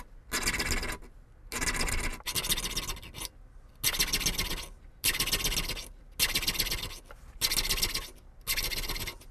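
Small triangular file rasping across the steel teeth of a hand saw in short strokes about once a second, with brief pauses between them. The saw is being sharpened, filing every other tooth with the file angled the opposite way.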